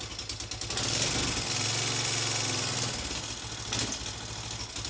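2005 Honda Foreman 500 ES's single-cylinder engine idling, a rapid, even run of firing pulses.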